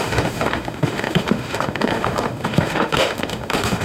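Cardboard and plastic packaging crinkling and crackling as a cardboard advent calendar door is opened and the wrapped item inside is handled, with irregular sharp crackles that bunch up near the end.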